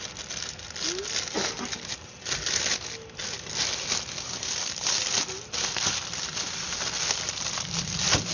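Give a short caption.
Plastic courier pouch crinkling and rustling as it is torn open by hand, an irregular run of scrunches and crackles.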